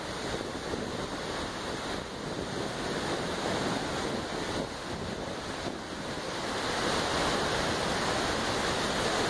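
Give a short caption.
Steady loud roar of the Iguaçu Falls.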